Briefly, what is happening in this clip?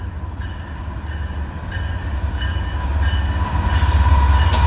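Train passing close by.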